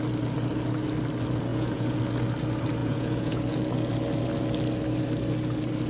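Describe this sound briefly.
Chicken adobo sauce simmering and bubbling in a wok, over a steady low hum.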